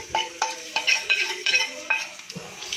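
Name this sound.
frying pan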